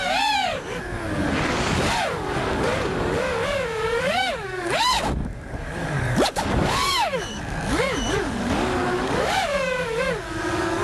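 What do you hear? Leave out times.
Brushless motors of a 4S FPV racing quadcopter (DYS Storm motors on an iFlight R1 frame) whining, recorded on board, the pitch rising and falling again and again with the throttle.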